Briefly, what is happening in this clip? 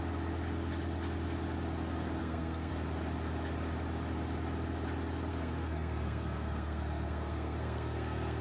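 Al-Ghazi tractor's diesel engine running steadily under load, driving a mustard thresher, with the thresher's drum and blower turning over at a constant speed.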